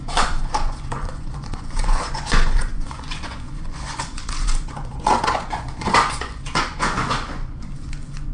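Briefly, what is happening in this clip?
Plastic-wrapped trading card packs and a cardboard blaster box being opened by hand.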